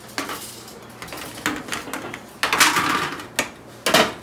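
Stainless steel steamer pot and lid clinking and knocking as they are handled on the stove, a string of sharp metal clicks with a short scraping rustle a little past the middle.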